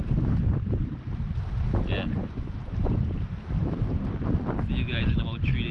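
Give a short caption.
Wind buffeting an outdoor microphone: a heavy, uneven low rumble.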